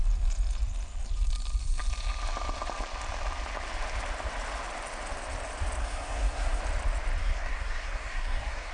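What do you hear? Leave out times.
Black-sugar syrup boiling and sizzling in a frying pan as it cooks down toward caramel.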